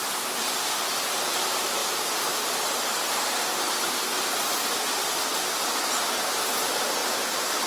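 Steady rush of flowing water, an even hiss that holds at one level throughout.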